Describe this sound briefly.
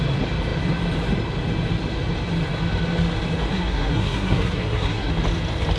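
Norfolk Southern coal hopper cars rolling past, steel wheels running on the rails with a steady low rumble and repeated clicking over the rail joints, and a thin high ringing from the wheels.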